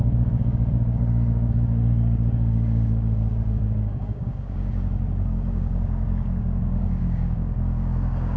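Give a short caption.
Yamaha XJR1200's air-cooled inline-four engine running under way on the road.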